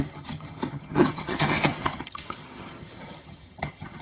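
A thin metal blade slitting packing tape along the seam of a cardboard box: scratching and rubbing of the blade against tape and cardboard, with light clicks, busiest in the first two seconds and then quieter.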